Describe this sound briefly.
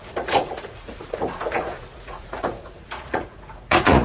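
Interrogation-room door being unlatched and opened.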